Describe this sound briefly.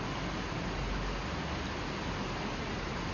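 River water rushing over and around rocks: a steady, even rush that does not change.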